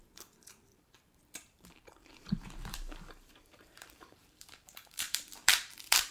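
Close-up eating sounds: chewing shrimp, then a snow crab cluster being twisted and its shell snapped apart by hand. Small crackles lead up to two loud, sharp cracks near the end as the legs break off.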